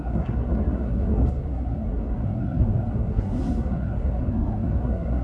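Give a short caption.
Cabin sound of an X60B electric commuter train running at speed.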